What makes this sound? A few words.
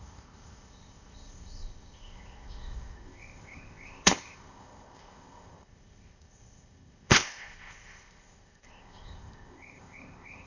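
air pistol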